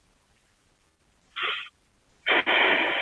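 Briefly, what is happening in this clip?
A man breathing audibly and faintly.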